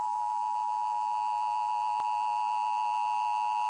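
Emergency Broadcast System attention signal: two steady tones of 853 and 960 Hz sounded together, held without a break.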